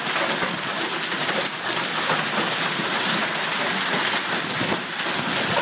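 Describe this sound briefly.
Hail and heavy rain coming down on grass, pavement and parked cars. It makes a loud, steady hiss of rain, scattered with many sharp clicks and knocks of hailstones striking.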